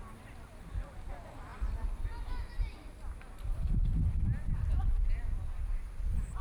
都歷遊客中心, Chenggong Township - in the Visitor Center
in the Visitor Center, Tourists
Chenggong Township, Taitung County, Taiwan, 6 September 2014